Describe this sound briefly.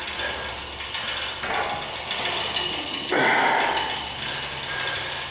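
Cable machine's pulleys and weight stack working through single-arm cable pull-down reps, a mechanical running and clatter of the cable over the pulleys.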